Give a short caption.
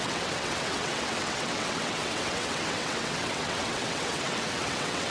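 Steady, even hiss of recording noise with no other sound, as on the soundtrack of a silent home-movie transfer.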